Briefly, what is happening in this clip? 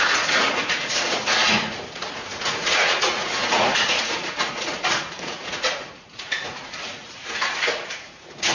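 Latex 260 modelling balloons rubbing and squeaking against each other and the hands as they are bent and twisted, in quick irregular squeaks.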